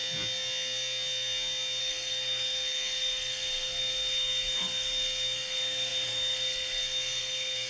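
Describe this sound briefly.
Bee vacuum running steadily as its hose sucks a honeybee swarm off a house eave: a constant motor whine with a high steady tone over rushing air.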